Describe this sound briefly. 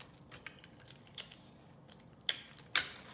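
Sticky tape being pulled off and torn while paper is handled, with small taps and rustles.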